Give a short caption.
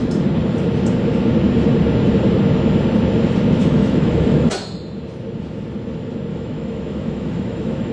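Interior running noise of a VR Sm4 electric multiple unit rolling along the track: a steady rumble with a hum.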